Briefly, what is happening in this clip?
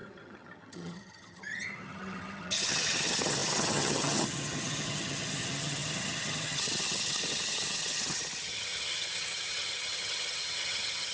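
Metal lathe running with a steady hum while turning a steel tie rod ball.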